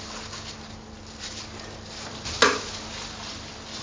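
Knife slicing and scraping through pork shoulder meat on a stainless steel table, a soft wet rasping, with one sharp knock about two and a half seconds in.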